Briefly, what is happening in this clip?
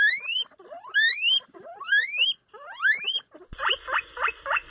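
Guinea pig purring.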